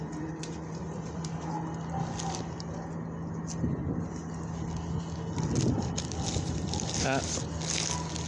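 Dogs sniffing and licking close to the microphone, with small wet clicks, over a steady low hum. A short, high, wavering vocal sound about seven and a half seconds in is the loudest moment.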